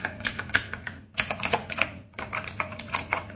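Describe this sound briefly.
Redragon Ida one-handed mechanical keyboard with clicky Outemu Blue switches being typed on: bursts of rapid, sharp key clicks.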